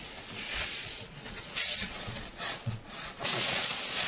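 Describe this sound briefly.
Cardboard boxes being handled and opened: irregular knocks, taps and scrapes of cardboard.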